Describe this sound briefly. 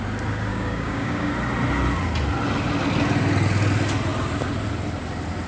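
Street traffic.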